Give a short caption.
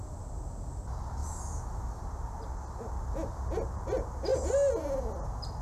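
Barred owl hooting in three bouts, each a quick run of falling hoots, over a steady low rumble.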